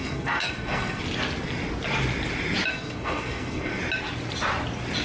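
Chopsticks mixing sauce-coated black bean noodles in a ceramic bowl: soft wet stirring, with three sharp clinks later on as the chopsticks strike the bowl, which rings briefly each time.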